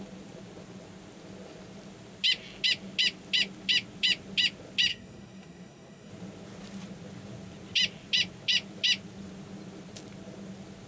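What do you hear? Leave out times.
Male Gunnison's prairie dog giving a mating call.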